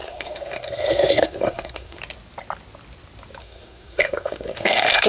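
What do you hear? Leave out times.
Drinking ginger ale with ice from a glass jar: soft sips and liquid sloshing.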